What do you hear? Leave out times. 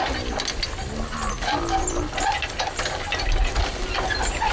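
Horse-drawn carriage pulled by a pair at a walk.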